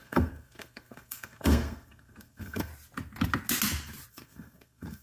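Hands pressing and knocking a driver's airbag module into the hub of a carbon fiber steering wheel: a run of irregular thumps and plastic clicks, the loudest about two seconds in, as the tight-fitting airbag is pushed home.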